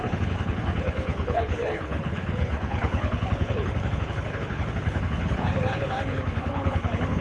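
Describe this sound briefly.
People talking over a steady engine hum.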